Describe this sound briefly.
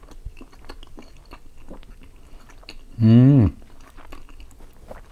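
Close-miked chewing of a bite of cheese pizza, with crunches of crust and wet mouth clicks.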